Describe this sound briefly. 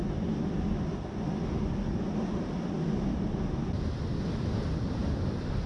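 Waterfall whitewater rushing over rock close by: a loud, steady, dense rush, heaviest in the low range.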